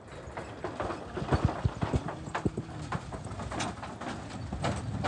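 Motorcycle riding over a floating plank-and-bamboo walkway: the loose boards clatter and knock irregularly under its wheels, with the engine running low underneath.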